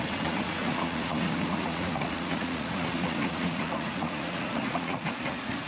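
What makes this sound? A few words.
steam train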